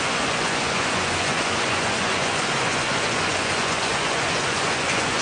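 Steady rain falling, an even hiss with no letup.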